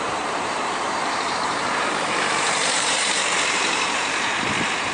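Jet engines of a twin-engine Boeing 767 running at high power as the airliner speeds away down the runway: a steady rushing noise that swells to a louder hiss about three seconds in, then eases as it recedes.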